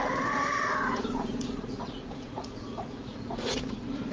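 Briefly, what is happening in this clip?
Chickens clucking.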